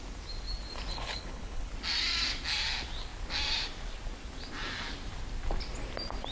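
Eurasian jays screeching: a series of about five harsh, rasping calls, with a few thin, high bird chirps and three sharp clicks near the end.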